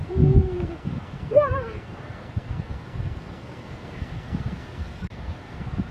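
A young child's voice: a held 'ooh' lasting about a second, then a short rising-and-falling cry about one and a half seconds in, the loudest sound. After that, steady outdoor hiss with wind rumbling on the microphone.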